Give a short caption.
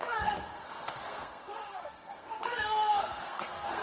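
Badminton rally: a series of sharp racket hits on the shuttlecock at an irregular pace.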